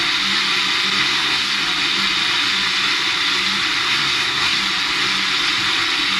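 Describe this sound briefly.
Sencor Nutri Blend 1000 W personal blender: a few knocks and clatters of the plastic cup being handled.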